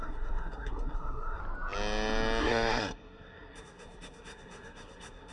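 A cow mooing once, a single call of a little over a second about one and a half seconds in.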